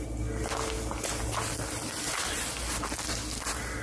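Footsteps of someone walking over an overgrown outdoor garden path: a handful of soft, irregularly spaced steps.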